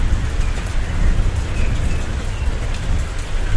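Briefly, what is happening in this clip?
Steady rain falling on a roof.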